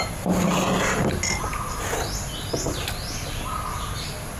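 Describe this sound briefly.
A ceramic mug, spoon and plate clinking and knocking on a table.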